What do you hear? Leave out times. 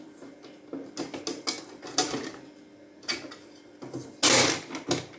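Hands handling the plastic casing of an Epson L380 ink-tank printer, lifting the top to reach a paper jam.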